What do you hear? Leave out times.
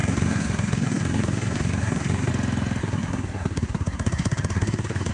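Old Shiraishi Kouki tracked snowblower's small engine running steadily at a fast idle.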